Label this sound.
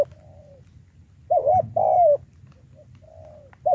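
dove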